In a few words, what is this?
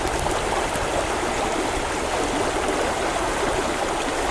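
stream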